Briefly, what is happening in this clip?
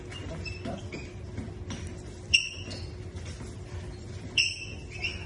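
Sneakers squeaking on a wooden gym floor as two people grapple: short, sharp squeaks.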